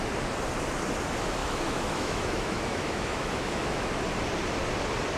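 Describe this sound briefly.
Steady rush of white water at Huka Falls, where the Waikato River is forced through a narrow rock chasm.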